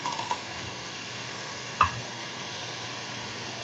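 A few faint clicks of a computer mouse over quiet room hiss, with one sharper click about halfway through.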